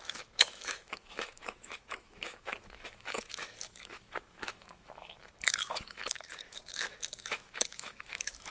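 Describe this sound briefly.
Close-miked chewing of a breaded boneless chicken wing dipped in ranch.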